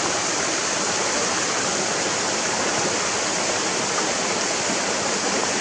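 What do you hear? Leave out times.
Mountain stream rushing over rocks and small cascades, a steady, unbroken sound of flowing water.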